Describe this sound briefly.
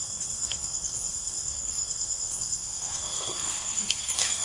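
Steady high chirring of crickets, with several short, low calls from kittens squabbling over a caught gecko, one of them bending in pitch.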